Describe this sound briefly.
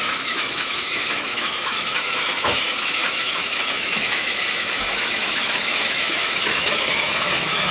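Plarail Henry battery-powered toy train running along plastic track: the steady whirr of its small motor and gearbox and its plastic wheels on the rails.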